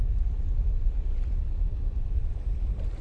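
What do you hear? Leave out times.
Wind buffeting the microphone as a steady, loud low rumble, over the rush of a fast river around a small boat.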